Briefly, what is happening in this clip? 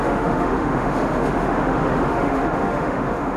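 Steady cabin noise of an Airbus A320 in flight, heard from a window seat beside the wing: the rush of airflow and the hum of its IAE V2527-A5 turbofan engines.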